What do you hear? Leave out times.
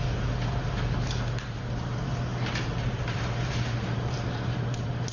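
Steady low hum and room noise, with a few brief soft rustles and knocks as script pages and a small book are handled.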